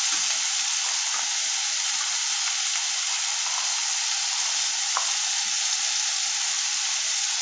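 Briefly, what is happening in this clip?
Sliced onions sizzling in hot oil in a kadai as they are sautéed toward translucent, with a metal spatula scraping and clicking against the pan as they are stirred.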